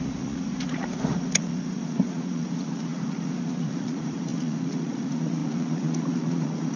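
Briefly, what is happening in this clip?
A steady low motor hum with a few faint, scattered ticks.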